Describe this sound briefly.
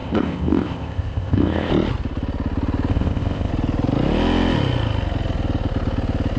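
2018 Yamaha YZ450F's single-cylinder four-stroke engine running under a trail ride, its pitch rising and falling with the throttle.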